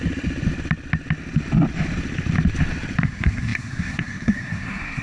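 Dirt bike engine running at low revs, with sharp knocks and clatter as the bike is worked over a fallen log.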